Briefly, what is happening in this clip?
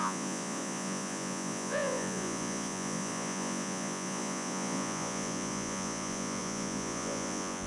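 Water sloshing and gurgling around a half-submerged action camera.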